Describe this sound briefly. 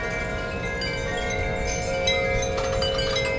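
Wind chimes ringing.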